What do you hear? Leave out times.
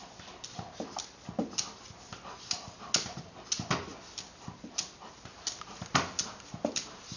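Irish Setter pawing and scrabbling at a soccer ball wedged under a cart: a run of irregular knocks, scrapes and clicks, with a few heavier thumps.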